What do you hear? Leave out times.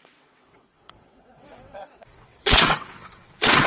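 Four shotgun shots.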